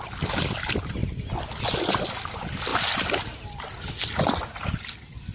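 Feet wading through shallow, muddy paddy-field water, each step a slosh and splash, about one a second.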